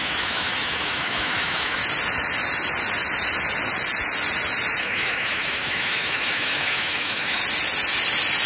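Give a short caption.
CNC plasma cutter's torch cutting steel plate: the arc and its compressed-air jet make a steady hiss.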